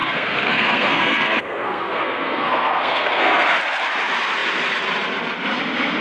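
Roar of F-16 fighter jet engines as the jets fly past overhead: a loud, even rush of jet noise that changes abruptly twice, about one and two and a half seconds in.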